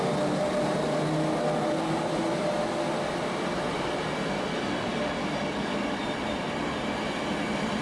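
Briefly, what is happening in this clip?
ÖBB passenger train of Intercity coaches running past close by.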